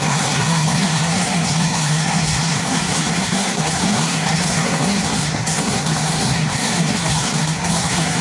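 An engine running steadily, a constant low drone that neither revs nor changes.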